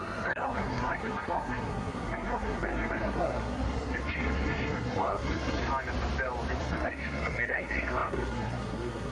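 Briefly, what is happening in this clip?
Ride on the open top deck of a double-decker bus: a steady low rumble of the bus and road under indistinct voices.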